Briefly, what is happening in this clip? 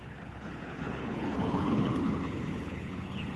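Diesel truck engines running as loaded box trucks pull away down a hairpin bend, the noise fading.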